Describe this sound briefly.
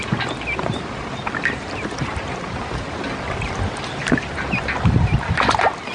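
A group of ducklings peeping constantly in short high notes while they paddle and splash in a steel bowl of water.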